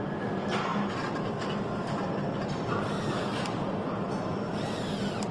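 Steady machine din of a motorcycle assembly hall with scattered clicks and knocks. A Panasonic cordless screwdriver whirs briefly about three seconds in and again around five seconds, driving screws into a handlebar switch housing.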